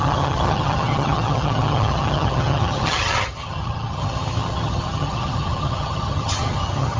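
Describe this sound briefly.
Semi-truck tractor's diesel engine idling.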